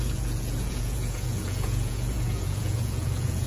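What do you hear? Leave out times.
Flour-coated sardine pieces sizzling steadily in hot oil in a frying pan, over a low steady hum.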